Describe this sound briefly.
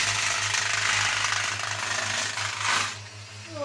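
Angle grinder with a sanding disc running continuously, the disc rasping against cured spray-foam insulation on a ceiling as it is sanded smooth.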